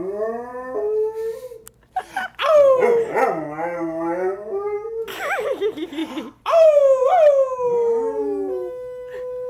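A Doberman howling, set off by a fire siren: three long howls that slide down in pitch, with a steady held tone near the end.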